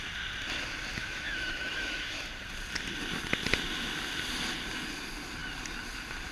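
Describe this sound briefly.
Steady hiss and scrape of sliding fast down a groomed ski run, heard close to the microphone.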